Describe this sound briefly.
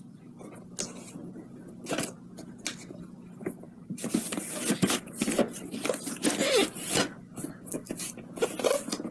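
A knife cutting open a package.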